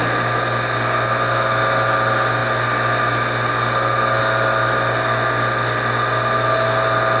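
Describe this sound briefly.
Steady hum and whine of an electric motor running without a break, with no change in pitch or level.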